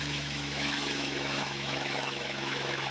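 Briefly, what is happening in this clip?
MiG-3 fighter's liquid-cooled V12 piston engine and propeller running at full power on takeoff: a loud, steady engine drone whose pitch holds nearly constant.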